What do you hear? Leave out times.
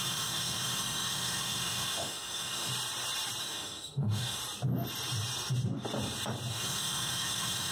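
Capstan lathe running with a steady high-pitched whine from the spinning spindle and tools cutting brass.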